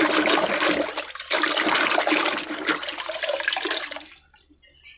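Soapy water sloshing and splashing in a basin as a hand scrubs plastic toy vehicles under the foam. The sloshing stops about four seconds in.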